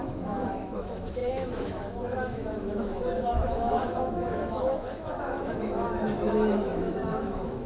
Muzikafe, Ptuj, Slovenia - cafe terrace on a tuesday morning
from a window in a ptuj hostel just over their busy cafe terrace on a hot weekday morning